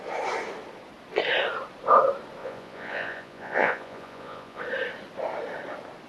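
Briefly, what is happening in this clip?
A woman's heavy breathing during crunches.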